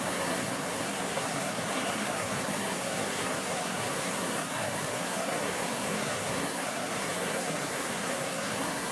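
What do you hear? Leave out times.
Fast mountain river running over rocks: a loud, steady rush of white-water rapids.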